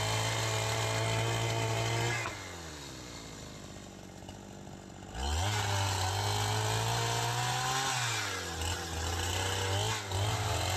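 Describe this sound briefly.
Two-stroke Ogawa chainsaw ripping planks lengthwise from a squared log.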